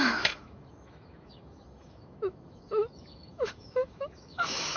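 Scattered short bird chirps in an outdoor background. A brief rush of noise comes right at the start, and a longer breathy rush comes near the end.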